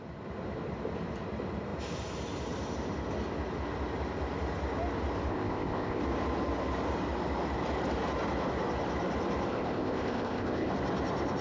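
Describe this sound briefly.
BNSF freight train led by GE diesel locomotives approaching and passing close by, the engines' rumble growing steadily louder as it nears.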